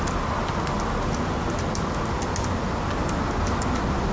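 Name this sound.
computer keyboard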